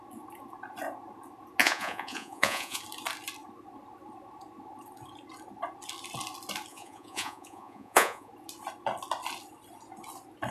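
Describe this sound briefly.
Clear cellophane wrap being torn and crinkled off a boxed tea set: irregular crackles and rustles, over a steady low hum.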